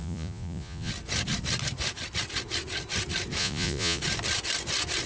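Fine-toothed hand pruning saw cutting through the live trunk of a young wild apple tree in quick, even strokes. These are the final strokes before the trunk is severed, taken gently so the bark does not tear.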